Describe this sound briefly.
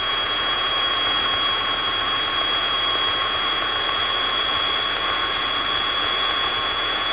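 Single-engine light propeller aircraft's piston engine brought up to takeoff power for the takeoff roll.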